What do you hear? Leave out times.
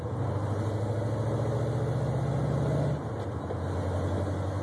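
Oldsmobile 442's V8 engine heard from inside the cabin while driving.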